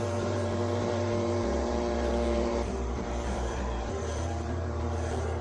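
Leaf blower running steadily at full throttle.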